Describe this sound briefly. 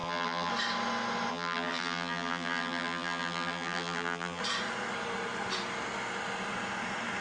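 Electric heat gun running steadily, its fan blowing hot air onto PVC stretch-ceiling film to soften it for stretching around a ceiling diffuser, with a few light clicks now and then.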